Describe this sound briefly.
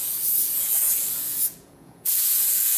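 Compressed-air gravity-feed paint spray gun spraying.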